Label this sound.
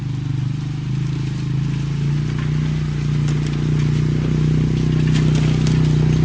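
ATV engine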